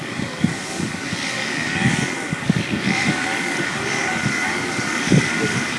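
Radio-controlled scale Sopwith biplane model's motor and propeller droning, its pitch wavering as the model comes in low to land, with wind buffeting the microphone.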